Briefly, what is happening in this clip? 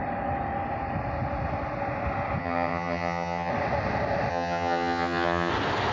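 ICE 1 high-speed trainset, running as a measuring train, passing by.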